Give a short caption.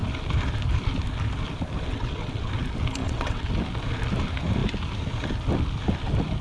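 Wind rumbling over the microphone of a mountain bike's handlebar camera, with the tyres rolling over a gravel dirt road and a constant patter of small clicks and rattles.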